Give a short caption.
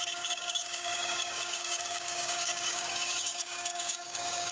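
Wood CNC router's 3.5 kW spindle running at high speed, its carving bit cutting a relief into a wooden board: a steady whine over the hiss and rasp of the bit chewing through wood.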